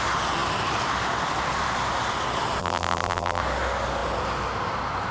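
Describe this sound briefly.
Turbofan engines of a twin-engine jet airliner at takeoff thrust during its takeoff roll.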